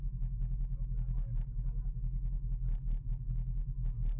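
UTV side-by-side engine idling steadily with a low drone, along with a run of quick rattling clicks.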